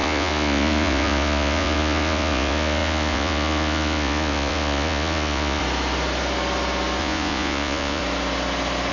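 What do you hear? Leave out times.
Factory stock exhaust of a 2015 Mazda MX-5 Miata (NC) with its four-cylinder engine idling steadily.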